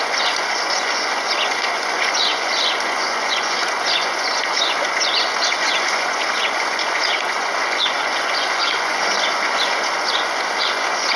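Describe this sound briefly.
Wet winter outdoor ambience: a steady soft hiss, with many short, high chirps and ticks scattered irregularly throughout.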